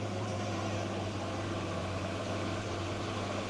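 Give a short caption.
Mitsubishi Fuso 6x4 truck's diesel engine pulling steadily at an even pitch as the truck climbs a dirt slope, growing gradually louder as it comes closer.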